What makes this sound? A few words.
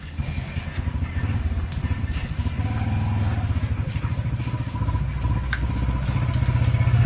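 engine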